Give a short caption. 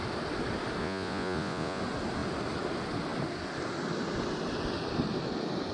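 Steady rush of creek water spilling over a stone weir.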